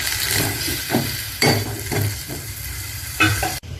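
Metal ladle stirring drumstick pods in masala in a metal pot, scraping and knocking against the pot's side over a faint sizzle. One sharp clank of ladle on pot about one and a half seconds in.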